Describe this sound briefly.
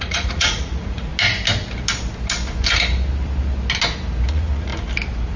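Click-type torque wrench ratcheting and clicking as front brake bolts on a 2008 Toyota FJ Cruiser are torqued to factory spec: sharp metallic clicks in irregular bursts, the wrench's click marking that a bolt has reached torque.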